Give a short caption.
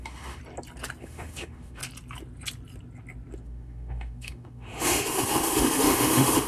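Instant ramen noodles slurped into the mouth.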